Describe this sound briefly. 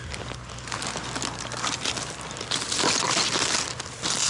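Plastic trash bag crinkling and rustling in gloved hands as spent shotgun shells are dropped into it.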